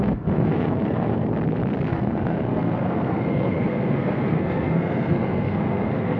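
Atomic bomb test explosion on a newsreel soundtrack: a dense, steady rumbling roar, with one brief drop about half a second in.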